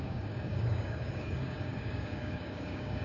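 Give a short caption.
Steady, loud mechanical drone of a running cast stretch film extrusion line, its extruder motors and belt drives humming low.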